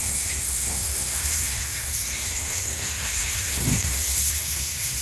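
Hunter PRS40 pop-up sprinkler head running, its nozzle spraying water with a steady hiss that eases a little about halfway through. A short thump near the end.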